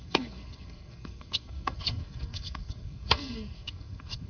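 Tennis rally on a hard court: sharp pops of racket strings striking the ball and ball bounces, several over a few seconds, the loudest at the nearer player's hits. After each of his two big hits comes a short falling grunt.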